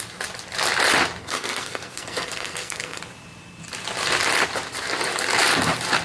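Plastic mailer packaging crinkling and rustling as it is handled and pulled open by hand after a slit is cut in it, in irregular rustles with a short quiet pause about halfway through.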